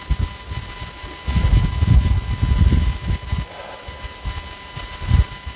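Low, uneven rumbling on a phone's microphone outdoors, strongest from about one and a half to three seconds in, over a faint steady high-pitched tone.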